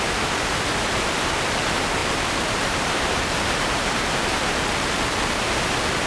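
Steady, loud static hiss from a blank, unrecorded stretch of videotape playing back: the noise that goes with the picture's snow.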